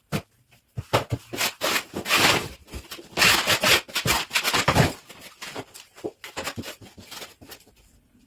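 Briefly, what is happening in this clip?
Metal putty knife scraping across drywall, spreading plaster over taped patches in many short, irregular strokes with brief pauses between.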